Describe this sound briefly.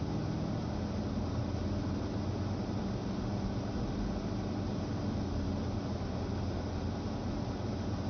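Inside the cabin of a 2014 VW Golf VII R: its turbocharged 2.0-litre four-cylinder running at low speed over a steady hiss of rain and wet tyres.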